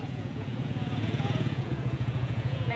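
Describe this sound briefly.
Busy street traffic.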